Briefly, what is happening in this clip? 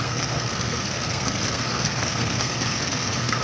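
Crown MCH PJ-2000 Star combine harvester running steadily as it cuts and threshes corn stalks, its engine and machinery heard from the operator's seat.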